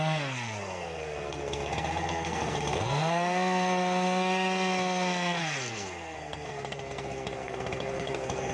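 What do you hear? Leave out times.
Two-stroke chainsaw cutting into a mahogany trunk at full throttle.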